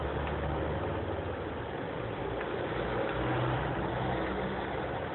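An engine running steadily, with a continuous noisy hiss over a low hum that shifts slightly in pitch.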